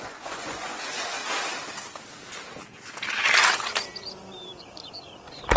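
Ski bases hissing over snow, then a loud scrape of skis across bare rock about three and a half seconds in. It is followed by a few faint bird chirps, and a sudden loud rush of noise comes in near the end.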